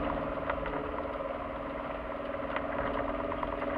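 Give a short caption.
Kia Sportage engine running under way, heard from inside the cabin.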